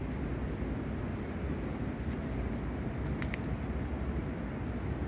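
Steady low rumble of construction-site background noise, with a few faint clicks about halfway through.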